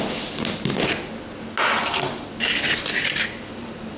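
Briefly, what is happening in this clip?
Plastic screw lid being twisted off a plastic tub, a run of small clicks and scrapes.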